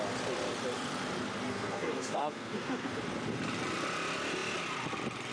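Motorcycle engine running, a loud steady noise with faint voices of people talking behind it.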